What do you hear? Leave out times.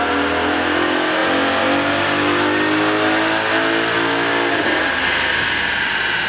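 Ford Mustang GT 5.0-litre V8 running hard under load on a chassis dyno, in two runs. The first is with the stock intake.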